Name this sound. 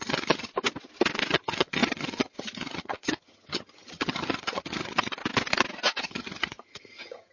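planishing hammer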